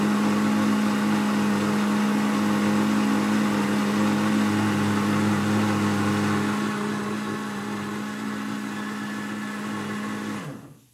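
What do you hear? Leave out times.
Countertop blender running steadily at full speed, blending a liquid mix of milk and crushed paçoca.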